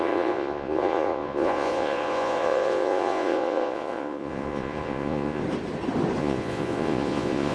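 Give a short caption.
Freight locomotive's air horn sounding a series of long blasts with short breaks at a grade crossing.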